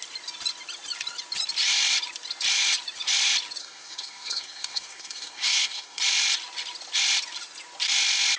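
A Brother HC1850 computerized sewing machine stitching in short spurts, about seven bursts of under a second each with pauses between, as horsehair braid is sewn onto a skirt hem.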